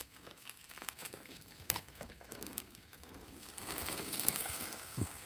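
Leaves and stems rustling and crackling as a hand works through a plant and picks its young shoots, with a sharp snap about two seconds in and louder rustling in the second half.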